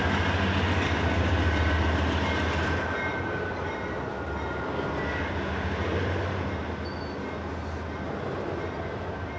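Freight train passing: a diesel locomotive's low engine drone fades over the first three seconds as it enters the tunnel. Autorack cars then roll past with steady wheel noise and brief high-pitched flange squeals.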